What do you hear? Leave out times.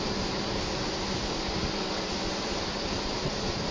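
Steady machinery din of an engine repair workshop.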